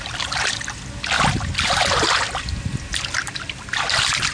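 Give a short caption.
Muddy water sloshing and splashing in irregular bursts as hands and legs stir through a shallow mud puddle, groping for fish, over a low steady rumble.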